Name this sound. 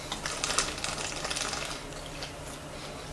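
clicking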